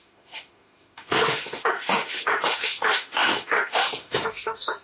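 A small audience clapping after a table tennis point is won, starting about a second in as a quick, irregular patter of individual claps. Before that come a couple of soft ticks.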